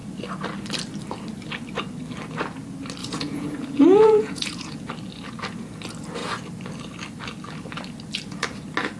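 Close-up mouth sounds of a person eating black bean noodles (jjajangmyeon): chewing with many small wet clicks. About four seconds in there is one short hum that rises in pitch, an 'mm' of enjoyment.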